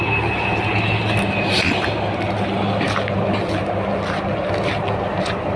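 A steady low motor hum under a haze of noise, with one sharp click about one and a half seconds in and a few faint ticks after it.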